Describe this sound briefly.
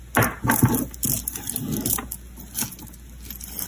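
Strands of faux pearl and beaded necklaces rattling and clicking against each other as they are picked up and shuffled by hand on a tablecloth.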